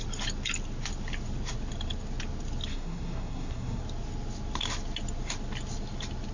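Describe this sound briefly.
A person chewing and biting into green grapes close to the microphone: many short, irregular wet clicks from the mouth, over a steady low hum inside a car.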